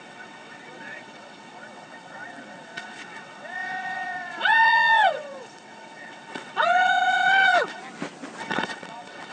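Long, high-pitched shouted calls from people: two voices overlapping, rising and falling, about three and a half seconds in, then one loud call held level for about a second around seven seconds. A single sharp click follows near the end.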